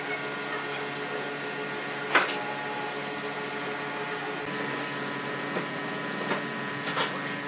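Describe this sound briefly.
Compressed-air spray gun spraying finish onto a wooden table: a steady hiss over a steady machine hum.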